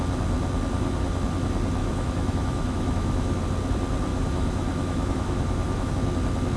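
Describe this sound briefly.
A steady machine-like hum with a few constant tones over low background noise, unchanging throughout.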